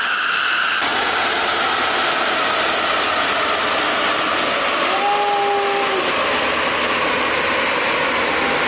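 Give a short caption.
Supercharged BMW M54 2.5-litre straight-six making a full-throttle dyno pull in fifth gear.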